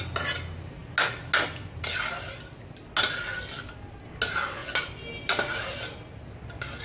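A metal ladle stirring and scooping cauliflower florets in a metal wok, scraping and clanking against the pan at irregular intervals, with two sharp clanks about a second in.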